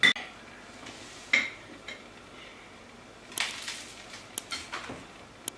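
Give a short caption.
Metal cutlery clinking and scraping against ceramic plates and bowls as people eat soup. The clinks come one at a time at irregular intervals.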